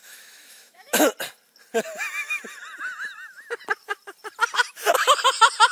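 Excited human voices: a loud short call about half a second in, then high, wavering cries and a quick run of rising laughter near the end.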